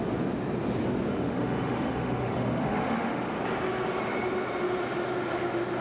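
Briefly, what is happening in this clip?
Nomernoy 81-717/714 metro train coming into an underground station.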